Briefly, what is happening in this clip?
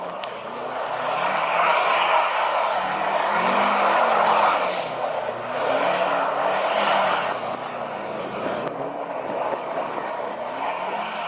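Tuned Subaru Forester's flat-four engine revving up and down over and over as the car drifts on snow.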